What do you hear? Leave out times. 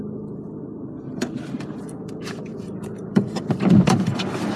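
Vauxhall Corsa 1.4 16V four-cylinder petrol engine idling in Park, heard inside the cabin as a steady low hum.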